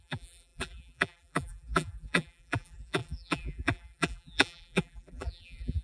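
A small hatchet striking wood in short, choked-up strokes, about two evenly paced blows a second.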